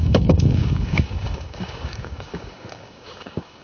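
Knocks and sharp clicks of a motorcycle's aluminium top case being handled and shut, over a low rumble that fades away within about two and a half seconds.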